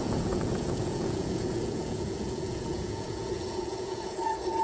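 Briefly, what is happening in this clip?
Wind and road noise rushing over a bicycle-mounted camera's microphone while riding.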